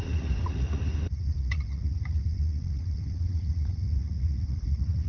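Evening forest ambience: a steady chirring of crickets and other insects over a continuous low rumble. Not quite one and a half seconds in, the insect sound drops away abruptly, and a few faint clicks follow.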